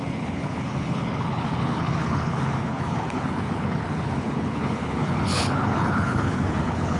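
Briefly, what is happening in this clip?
Rolling noise of an electric scooter ride over rough asphalt.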